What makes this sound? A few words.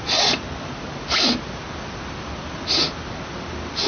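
breathing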